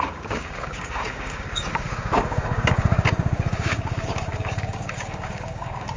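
Bananas being handled in a water-filled washing tank and set into plastic crates, with a few knocks and splashes. Under it runs a low, fast, even throb that swells about one and a half seconds in and eases off toward the end.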